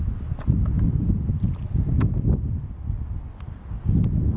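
Insects trilling in a steady, high, finely pulsing chorus, over a loud, uneven low rumble.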